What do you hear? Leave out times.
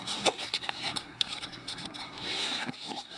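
Small wet wood fire crackling with sharp pops as gasoline is poured onto it from a plastic gas can, with a few brief louder hissing swells.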